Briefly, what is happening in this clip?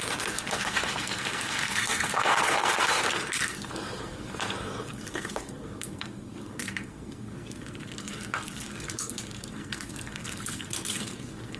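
Clatter of an enamel roasting pot and kitchen utensils as vegetables and seasonings are added to a soup.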